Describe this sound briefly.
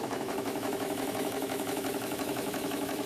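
Märklin 4159 live steam model engine running fast, a rapid, even chatter of steam exhaust beats and moving parts.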